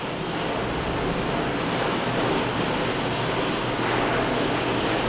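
A steady, even hiss of background noise with no distinct events in it.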